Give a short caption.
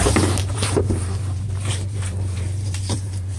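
A clay mitt wet with car wash soap being rubbed back and forth over a truck's painted surface, making a faint, scratchy sound in uneven strokes. The scratchiness is the clay picking up grit and bonded contaminants from the paint; a clean surface goes quiet and smooth.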